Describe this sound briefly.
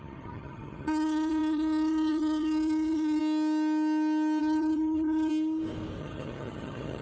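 WAP-4 electric locomotive sounding its horn as it passes close by.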